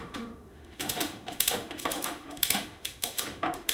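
Ratchet strap buckle being worked by hand to release its hold on the garage door rail. A quick irregular run of sharp metal clicks starts about a second in and goes on to near the end.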